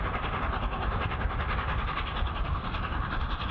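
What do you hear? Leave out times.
Three-cylinder LNER A1 Peppercorn Pacific steam locomotive 60163 Tornado working hard as it draws nearer with its train: a steady, loud exhaust beat under load, with the run of the coaches on the rails behind.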